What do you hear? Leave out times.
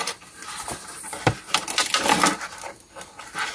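Hollow bamboo poles knocking and thudding together as they are set into a shelter frame.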